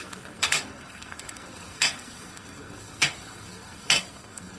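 Beaten egg sizzling on a flat-top griddle, with metal spatulas scraping across the hot steel in five short, sharp strokes as the egg is pushed into a square sheet.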